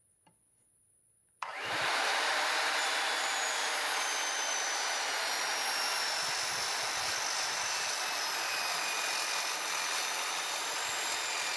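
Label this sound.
circular saw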